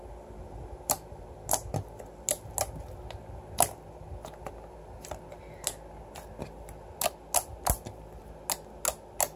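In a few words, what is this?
slime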